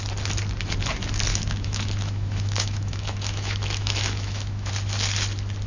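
Thin plastic wrapping crinkling and rustling in irregular handfuls as a pair of sunglasses is worked out of it, over a steady low hum.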